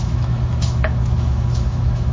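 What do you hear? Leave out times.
Black plastic spoon pressing and patting down a crumbly mixture of cooked ground meat, bacon and crackers in a slow-cooker crock, giving scattered light clicks and taps, over a steady low hum.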